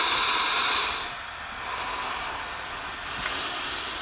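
A man's soft, long breath drawn in through the nose, lasting a little over a second, then near silence.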